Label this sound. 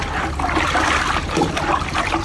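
pouring water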